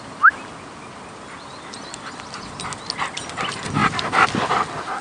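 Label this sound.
dog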